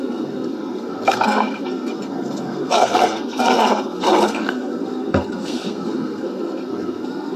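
Water poured into a glass jar of black-pepper extract in several short splashes, the water crashing piperine out of solution as white clouds. A single sharp knock comes about five seconds in.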